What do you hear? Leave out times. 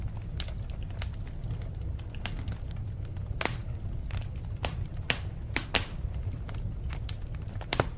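Wood fire crackling in a fireplace: sharp, irregular pops and snaps over a steady low rumble.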